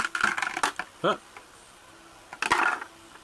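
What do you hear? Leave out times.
Clear plastic blister packaging crackling and crinkling as a small plastic toy figure is worked out of its tray.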